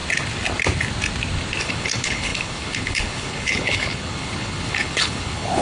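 A matchbox and matches being handled, giving irregular sharp clicks and light rattles, a few each second. A softer scuffing sound comes in near the end.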